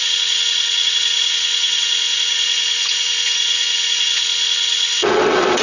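Grizzly 5963 surface grinder's 3/4 HP permanent split capacitor motor running steadily with an even whine, now wired for 230 V and running without overheating. About five and a half seconds in there is a click as the stop button is pressed, and the motor begins to wind down.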